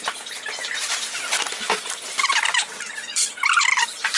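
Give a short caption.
Clear plastic wrapping rustling and crinkling as an infant car seat is pulled out of its bag.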